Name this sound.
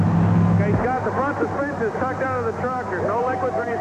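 monster truck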